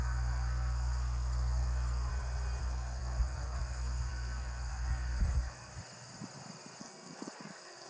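Crickets chirping in a steady, high-pitched chorus. A low rumble lies under it and drops away about five and a half seconds in.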